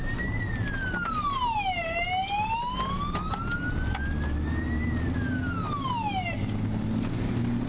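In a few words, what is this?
siren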